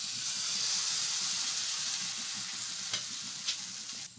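Thin rice-flour batter sizzling loudly as it is ladled into a hot, oil-greased non-stick frying pan; the steady hiss stops abruptly near the end.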